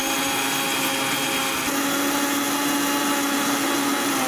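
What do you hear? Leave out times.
Electric mixer grinder grinding roasted coconut masala with water into a paste: a brief clatter as the steel jar is set on the base.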